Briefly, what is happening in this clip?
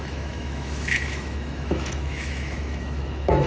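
Wooden spatula stirring chopped pistachios in a stainless steel bowl.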